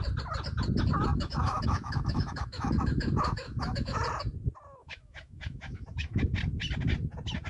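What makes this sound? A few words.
bird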